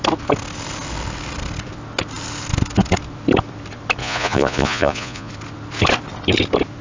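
Hands handling tools and a circuit board on a workbench: a scattered run of clicks, knocks and scrapes, with a soft hiss about a second in.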